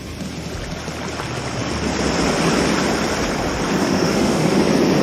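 Ocean surf washing in, the noise swelling steadily louder over the few seconds.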